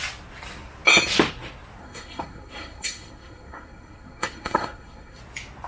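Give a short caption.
A hard plastic case of new FIC fuel injectors handled on a workbench.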